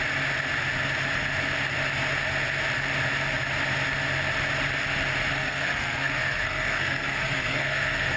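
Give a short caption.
Helicopter in flight: a steady engine whine and rotor noise, unchanging in level.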